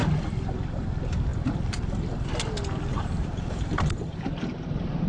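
Wind buffeting the microphone over a drifting aluminium boat, a steady low rumble and hiss, with a few small clicks and one sharp knock about four seconds in as a hooked fish is handled with pliers.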